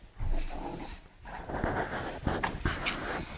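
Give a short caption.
Irregular work and handling noises around a car's wet rear window during tinting: rustling, scrapes and scattered knocks.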